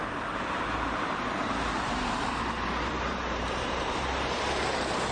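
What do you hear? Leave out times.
A motor vehicle passing.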